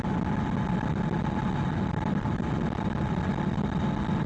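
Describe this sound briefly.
Steady road and tyre noise of a 2020 Hyundai Ioniq Electric cruising at highway speed, heard from inside the cabin, with a thin steady whine running through it.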